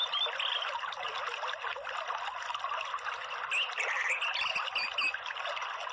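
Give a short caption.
Steady rushing of flowing water.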